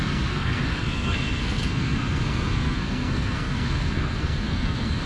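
Steady drone of city traffic, with a vehicle horn sounding briefly between a half and one and a half seconds in.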